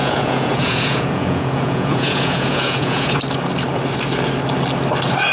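Ramen noodles being slurped off chopsticks: a long hissing slurp at the start and another about two seconds in, with smaller eating noises between. There is a short voiced sound near the end, over a steady low hum.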